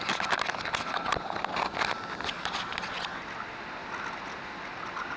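Handling noise from a small action camera being moved and set up: a rapid, irregular run of clicks and knocks that stops about three seconds in, followed by a steady outdoor noise.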